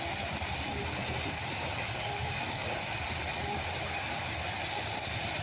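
Chopped onions frying in oil in a steel kadai: a steady, quiet sizzle with a few tiny pops.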